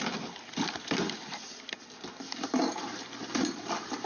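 A cardboard shipping box being handled and its flaps pulled open: irregular knocks and rustles of cardboard.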